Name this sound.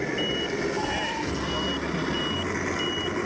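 reversing beeper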